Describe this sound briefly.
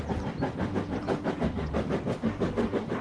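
Steam locomotive running with a train of coaches: a steady rhythmic chuffing and clatter of wheels on rail.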